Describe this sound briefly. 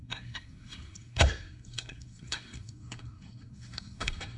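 Steel hand tool clicking and scraping against a hydraulic cylinder gland as a seal is picked out of it.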